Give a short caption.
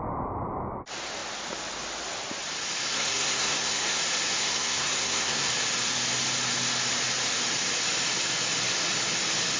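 The roughly 20-metre Weißbach waterfall in the Bavarian Alps, its water pouring down as a loud, steady rush.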